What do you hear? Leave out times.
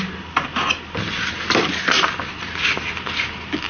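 Packaging being handled: a plastic bag of spare wheels rustling and cardboard box parts being moved and set down.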